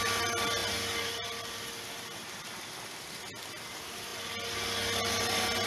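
Pool filter pump's electric motor running with a steady hum, just switched on from the timer's manual setting. A few faint clicks sound over it, and it cuts off suddenly at the very end.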